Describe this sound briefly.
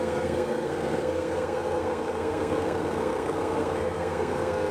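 Yamaha YZR-M1 MotoGP bike's inline-four engine running on paddock stands while it is warmed up, a steady high idle.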